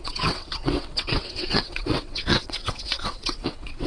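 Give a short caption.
Carbonated ice cubes being bitten off a frozen cluster and chewed: a dense, continuous run of crisp cracks and crunches.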